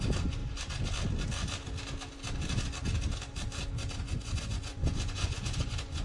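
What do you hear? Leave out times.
Arc crackle of stick welding with 1/8-inch Lincoln 7018 rod, welding a cutting edge back onto a Caterpillar D9 dozer blade.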